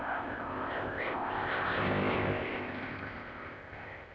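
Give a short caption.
Propeller-driven military aircraft engines running loud.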